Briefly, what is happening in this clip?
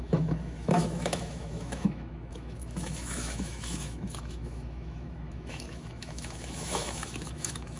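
Plastic food containers and packages being handled and set down inside a small refrigerator's freezer compartment: scattered knocks, clicks and rustles over a steady low hum.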